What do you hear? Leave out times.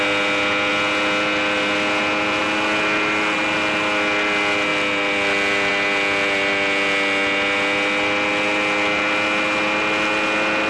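Electric motor and propeller of an EasyGlider RC motor glider running steadily with a pitched whine.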